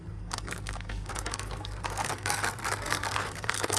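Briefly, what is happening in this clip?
Crinkly packaging being handled.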